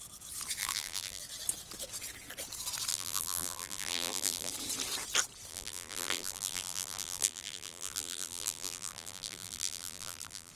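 Manual toothbrushes scrubbing teeth: a rapid, scratchy back-and-forth of bristles that keeps on without a break.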